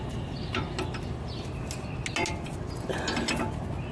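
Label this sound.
wrench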